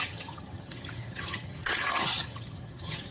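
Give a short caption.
A bare hand squishing and turning chunks of chicken in a thick yogurt-and-cream marinade in a plastic bowl.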